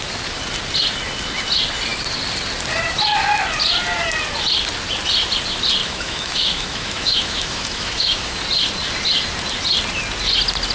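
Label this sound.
rain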